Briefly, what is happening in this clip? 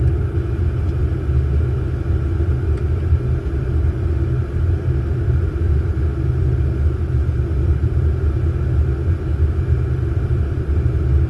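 Steady low rumble of flight-deck noise in an Airbus A380 cockpit on approach, the airflow and engine noise holding even with no change in pitch or level.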